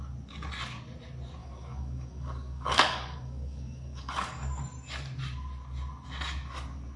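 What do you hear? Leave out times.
Plastic clicks and knocks from handling a toy backhoe loader as its front bucket and loader arm are moved by hand.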